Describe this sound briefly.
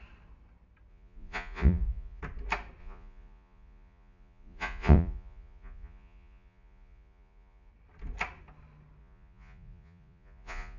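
Night latch (rim lock) clicking and clacking as its knob is turned and let go and the latch mechanism works. It makes a run of irregular sharp clicks, some in quick clusters.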